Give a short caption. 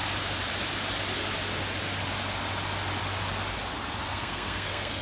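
Steady rush of an artificial waterfall, a curtain of water falling and splashing onto rocks.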